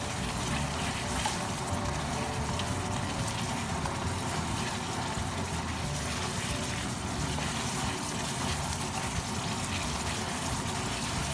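Panang curry sauce of coconut milk and curry paste bubbling and sizzling in a wok as it reduces, stirred with a wooden spatula: a steady frying hiss.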